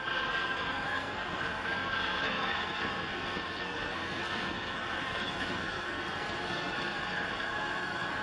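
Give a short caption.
Large container ship passing close by.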